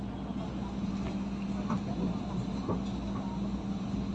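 PNR DMU 8103 diesel multiple unit train running, a steady diesel drone and low rumble heard from on board, with two light knocks about a second apart near the middle.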